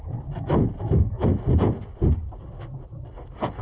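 Cable being dragged through a ceiling cavity, rubbing and knocking against the metal framing: a quick run of about five knocks and scrapes in the first half, then one more near the end.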